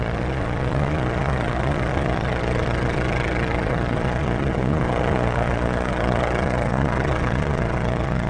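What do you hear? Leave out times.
AgustaWestland twin-turbine rescue helicopter powering up for takeoff: a steady low rotor-and-engine drone under a high turbine whine that slowly rises in pitch.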